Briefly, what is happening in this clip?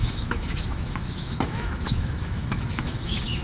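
Tennis ball being hit by rackets and bouncing on a hard court, heard as a few sharp, separate pops.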